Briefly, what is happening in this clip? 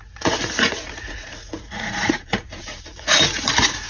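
Cardboard box being handled and its tucked top flap pulled open: rubbing and scraping of cardboard.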